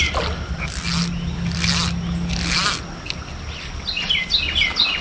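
Fly line swishing through the air in false casts, four swishes in quick succession. A bird then sings a rapid series of short falling chirps near the end.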